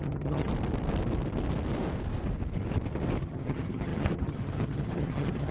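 Wind blowing across a pocket camcorder's microphone on the open deck of a moving ferry: a loud, steady rush heaviest in the low end, with the boat and water underneath it.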